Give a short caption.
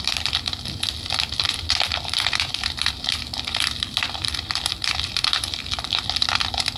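Fireplace crackling: a steady, dense run of small irregular snaps and pops, with no single loud pop standing out.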